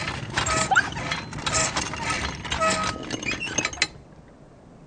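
Railway handcar rolling in on the rails with clattering metal and repeated short squeaks, stopping abruptly about four seconds in.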